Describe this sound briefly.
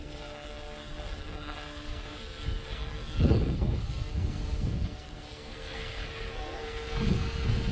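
Fly Wing FW200 electric RC helicopter in flight: a steady whine of the motor and rotor, holding several even tones.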